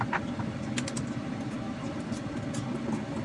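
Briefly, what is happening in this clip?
Shells of hard-boiled eggs cracking and crackling in many small clicks as they are peeled by hand, over a steady low hum.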